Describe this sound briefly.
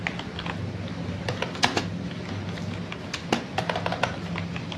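Typing on a full-size computer keyboard: irregular runs of key clicks with short pauses between them.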